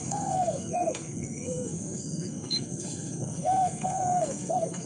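Spotted dove cooing: two phrases of three short arched coos, one near the start and one about three and a half seconds in, with a single lower coo between them, over a steady background hiss.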